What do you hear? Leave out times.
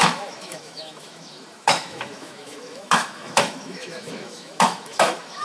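Steel axe biting into an upright wooden block in a standing chop.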